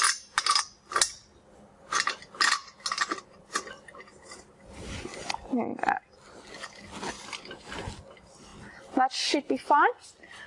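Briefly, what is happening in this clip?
Irregular clinks, taps and knocks of metal and glass being handled as a Soxhlet extraction column is set onto its stainless steel boiler and clamped at the joint.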